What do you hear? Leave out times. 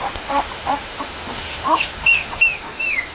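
One-week-old Airedale terrier puppies squeaking and whimpering in many short rising chirps.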